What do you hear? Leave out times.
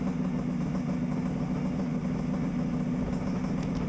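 Kawasaki Mach III three-cylinder two-stroke motorcycle engine idling steadily, on its first run after a rebuild with a new ignition fitted.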